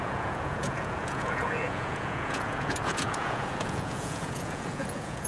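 Steady background noise of idling and passing vehicles, with faint voices and a few sharp clicks, the first about half a second in and more around the middle.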